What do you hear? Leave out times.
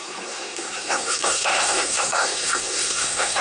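Onions and curry leaves frying in hot oil in a pot, a steady sizzle, with a metal spoon now and then scraping and knocking against the pot.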